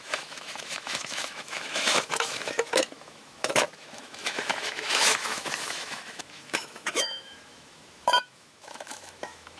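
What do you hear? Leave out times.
Bisgear camping cookware being unpacked by hand.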